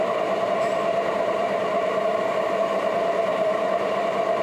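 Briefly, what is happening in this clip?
Large engine lathe running steadily while turning a big metal wheel: an even mechanical drone with a fixed whine that does not change.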